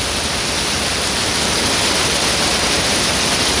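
Heavy downpour of rain, a steady dense hiss, growing slightly louder about halfway through.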